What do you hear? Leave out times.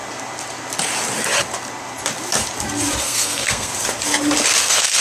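Packaging being handled and unwrapped: scattered taps and clicks.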